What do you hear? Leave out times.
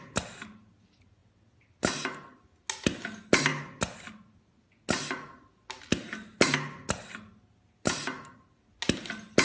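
Automatic axial lead feeder indexing a taped strip of axial resistors.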